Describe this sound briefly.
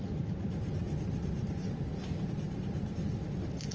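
Wax crayon scribbling back and forth on paper, a faint steady scratching as a drawn bird is colored in.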